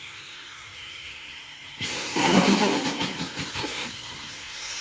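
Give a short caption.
Electric hair clippers running with a steady buzz as they are worked through long hair.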